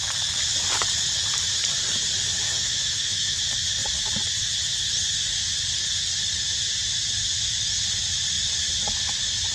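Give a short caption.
Steady, high-pitched chorus of forest insects, with faint scattered clicks.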